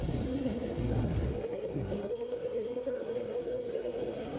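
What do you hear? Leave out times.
Go-kart running at speed, heard onboard: its motor note dips as it slows for corners and climbs again as it accelerates out, over a steady low rumble.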